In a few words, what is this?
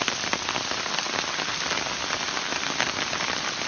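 rain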